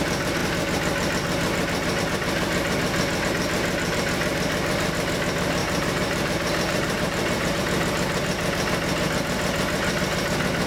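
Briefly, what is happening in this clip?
Starting-air compressor for a large engine running steadily, filling the compressed-air supply used to start the engine.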